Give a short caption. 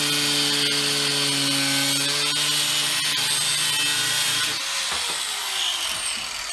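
Electric angle grinder running and cutting through a metal clip on a fuel-line fitting, throwing sparks.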